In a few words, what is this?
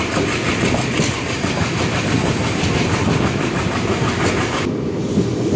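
diesel locomotive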